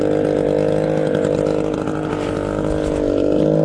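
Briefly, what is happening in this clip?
Boat engine running steadily.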